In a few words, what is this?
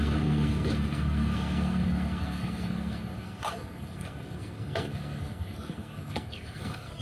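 vehicle engine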